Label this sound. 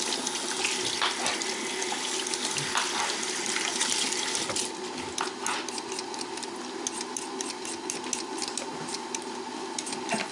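kitchen tap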